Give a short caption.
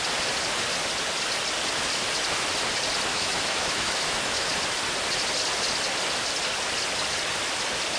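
Heavy rain falling onto a pond's surface: a loud, steady hiss that does not let up.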